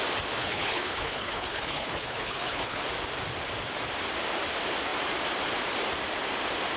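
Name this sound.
river rapids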